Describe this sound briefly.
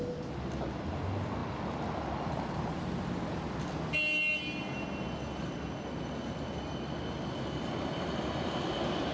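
Transtech Artic low-floor tram.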